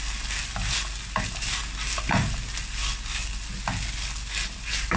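Minced meat, onion and chickpeas sizzling in a non-stick frying pan while a silicone spatula stirs them. A steady sizzle runs under about five short scrapes and knocks of the spatula against the pan, the loudest a little over two seconds in.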